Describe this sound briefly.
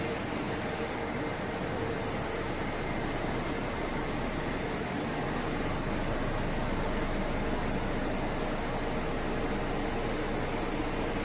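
Puffed-snack extrusion production line running: a steady, loud machine noise of motors and conveying blowers with a constant high whine.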